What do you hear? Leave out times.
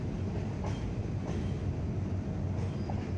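A State Railway of Thailand ordinary passenger train, hauled by an ALS diesel locomotive, rolling slowly into a terminus, heard from inside the coach. There is a steady low running rumble, with clicks and clatter of the wheels over rail joints and points and a few short wheel squeals.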